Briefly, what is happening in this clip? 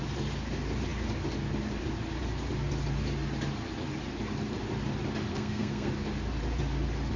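Hands rinsing chopped bottle gourd in a metal basin of water, with tap water running and the pieces sloshing and splashing, over a steady low hum.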